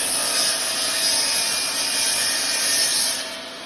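A steady hissing rush of noise that fades out near the end.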